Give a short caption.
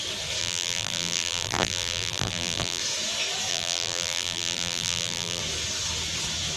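A steady high hiss of background noise.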